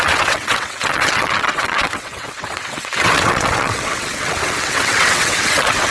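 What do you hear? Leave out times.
Cyclone-force wind and heavy rain.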